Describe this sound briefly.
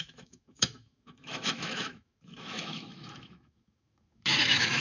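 Toy packaging being opened by hand: a few light clicks and taps.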